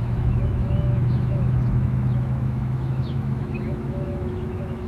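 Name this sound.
maintenance machinery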